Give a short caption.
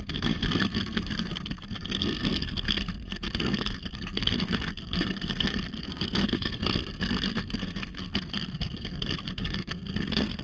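Steady wind rush on the microphone of a camera mounted on a dog-drawn rig, with the rumble and rattle of its wheels rolling fast over a dirt trail.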